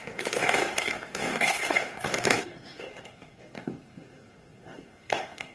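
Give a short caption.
Dry cereal poured from a plastic bag into an enamel bowl.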